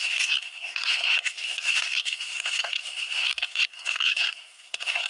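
Footsteps crunching and scuffing through dry leaf litter and twigs while climbing, with irregular sharp cracks and a steady rustle.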